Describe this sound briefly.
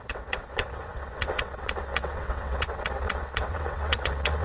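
Rapid clicking of the Midland Alan 48 Plus CB radio's channel selector as it is stepped up one channel at a time, over a steady low hum.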